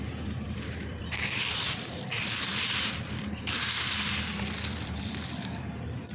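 Dry moong dal bari (vadi) nuggets being scooped and pushed around by hand on a sheet: a dry rustling crunch that comes in three swells.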